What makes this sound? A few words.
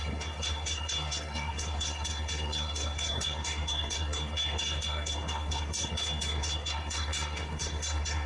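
crossing bell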